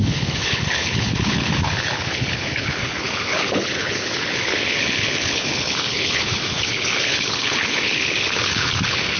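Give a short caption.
Water from a garden hose splashing steadily onto potted plants and a concrete floor.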